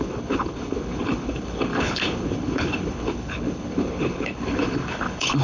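A person chewing a mouthful of cooked food with closed-mouth chewing, making faint, irregular wet clicks and smacks. A sharper click comes near the end.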